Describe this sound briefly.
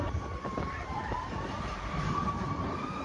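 Roller coaster riders screaming over the low rumble of the coaster train, several voices sliding up and down in pitch.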